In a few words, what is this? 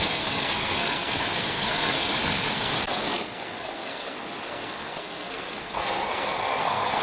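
rain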